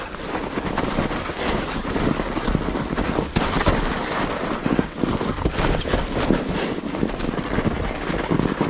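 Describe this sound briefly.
Mountain bike ridden downhill on a snowy trail: steady rolling noise of the tyres on snow, with frequent clicks and rattles from the bike.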